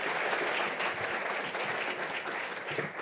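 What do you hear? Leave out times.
Audience applauding.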